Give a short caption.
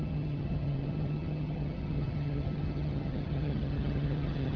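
An LS MT342 compact tractor's diesel engine runs steadily under load while pulling a box blade through dirt.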